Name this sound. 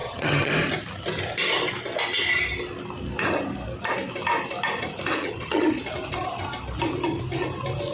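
spoon and pan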